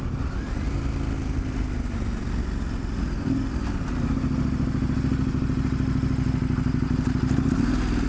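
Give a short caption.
Large adventure motorcycle engine running as it is ridden.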